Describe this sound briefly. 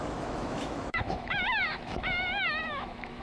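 A puppy whimpering.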